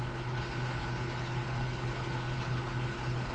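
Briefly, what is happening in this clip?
Steady mechanical hum of a running electric motor, such as pool equipment or an air-conditioning unit, at an even level throughout.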